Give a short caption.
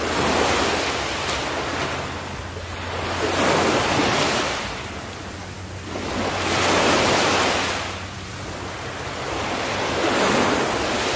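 Ocean waves washing in and drawing back.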